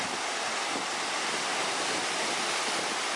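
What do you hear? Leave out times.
Waterfall: water falling and crashing onto rocks in a steady, unbroken rush.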